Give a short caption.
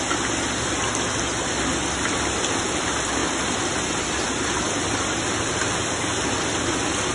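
Steady rush and patter of water in grouper fingerling nursery tanks: water running through the circulation pipes and splashing on the agitated tank surfaces.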